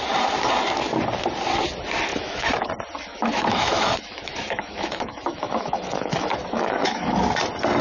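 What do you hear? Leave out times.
Clinks, knocks and rustling scrapes from a draft-horse harness and its chains being handled up close during hitching.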